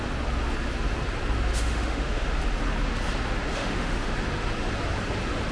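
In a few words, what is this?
street traffic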